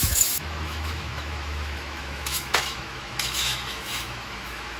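Light plastic clicks and clatter from a kitten batting the ball around a tiered plastic cat track toy, a few sharp clicks about two and a half to three and a half seconds in. A dull thump near the start and a low steady hum run underneath.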